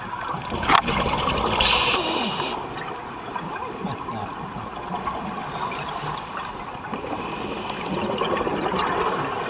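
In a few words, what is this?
regulator bubbles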